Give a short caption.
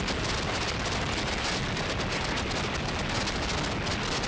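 Loud steady wind rushing over the microphone of a camera riding on a moving motorbike.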